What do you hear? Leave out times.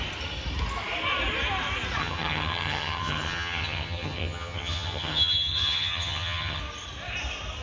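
A basketball bouncing on a hardwood court in a sports hall, repeatedly, with several short high shoe squeaks and children's voices calling out during play.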